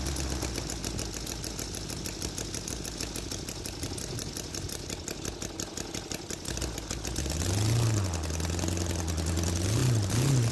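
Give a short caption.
Saito FG-60R3 three-cylinder four-stroke petrol radial engine, freshly repaired and serviced, turning a two-blade carbon propeller.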